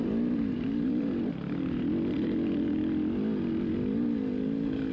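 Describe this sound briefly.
Enduro motorcycle engine running under load while being ridden, its revs rising and falling constantly.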